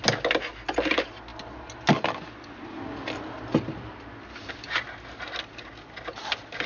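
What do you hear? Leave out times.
Many irregular knocks, taps and scrapes as a 3D-printed plastic heat exchanger and its wiring are handled and fitted into a wooden cabinet.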